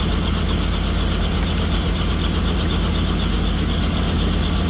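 Helicopter running: steady loud rotor and turbine noise with a fast, even beat from the blades.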